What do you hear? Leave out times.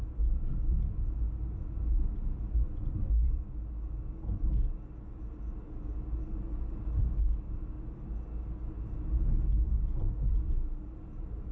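Car driving on a road: a low, steady rumble of engine and tyre noise that swells and eases, with a few brief knocks.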